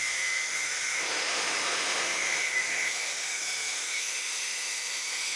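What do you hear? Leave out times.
Angle grinder with a cut-off disc cutting through a metal tube, a loud steady high whine of disc on metal.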